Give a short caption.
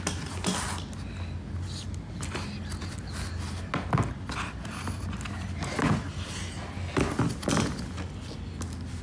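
Thick sidewalk chalk scratching and tapping on a cardboard sheet as a child draws: scattered short knocks and scrapes, over a steady low hum.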